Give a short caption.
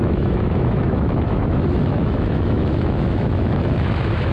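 Yamaha MT-10's crossplane inline-four engine running at speed under heavy wind rush on the microphone.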